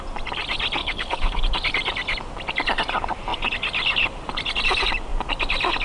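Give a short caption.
Dense, high bird chirping that goes on almost without pause.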